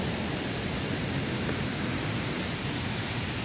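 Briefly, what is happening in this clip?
Steady rushing of a fast, powerful mountain stream, heard as an even wash of water noise.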